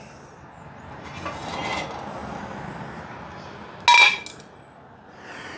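Extruded aluminum mounting bars being handled, with a faint noisy swell of handling, then a single sharp metallic clink with a brief ring about four seconds in as the metal knocks together.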